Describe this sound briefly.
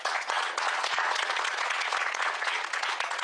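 Audience clapping.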